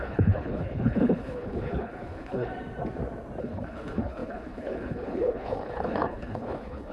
Bradfield, Reading, West Berkshire, UK - Karate Grading (Contacts)
Pair of contact microphones picking up the thuds, squeaks and call and response shouts of those undertaking their karate gradings at Bradfield College. This section was recorded during the set-piece 'katas' following the instruction of the teacher or 'Sensei'. Recorded using a Tascam DR-680 MKII and JRF Audio contact microphones.
1 November 2015, 11:30